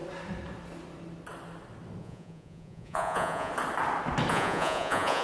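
Table tennis rally: the celluloid ball clicking sharply off the bats and the table in a quick, regular series of hits, a few per second, starting about halfway through after a quiet moment before the serve.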